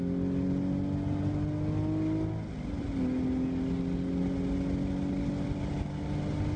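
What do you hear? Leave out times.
Nissan 370Z Nismo's 3.7-litre V6 heard from inside the car at full throttle, its pitch rising steadily through one long pull.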